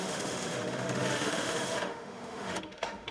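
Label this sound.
rotary tool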